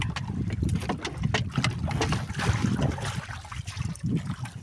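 Water lapping and sloshing against the hull of a small wooden boat, with wind rumbling on the microphone and scattered light knocks and clicks.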